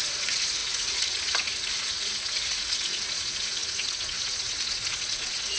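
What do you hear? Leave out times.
Pieces of spice-coated fish sizzling steadily in hot oil in a nonstick frying pan on a high gas flame, with continuous crackling. A few sharp clicks come from a knife against the pan as the pieces are turned.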